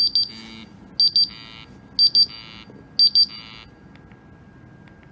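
MUNI 4-gas monitor's alarm beeping: quick pairs of high-pitched beeps about once a second, stopping about three and a half seconds in, with its sensors still reading the calibration gas. A few faint clicks of its keys follow.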